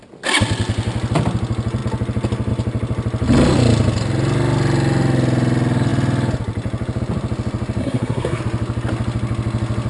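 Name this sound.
motorcycle engine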